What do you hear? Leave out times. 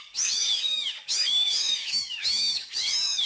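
A litter of young kittens mewing constantly.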